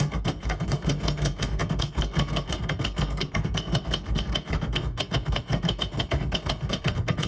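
A 1967 Royal Safari manual portable typewriter typed on fast and steadily, its keys and typebars striking about seven times a second.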